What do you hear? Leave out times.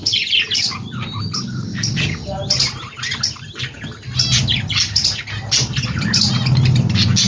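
A flock of budgerigars chirping and chattering, many short high calls overlapping without a break.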